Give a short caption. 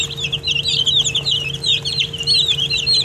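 A flock of baby chicks peeping continuously, many short high chirps overlapping without a break.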